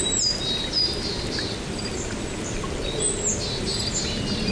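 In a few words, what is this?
bird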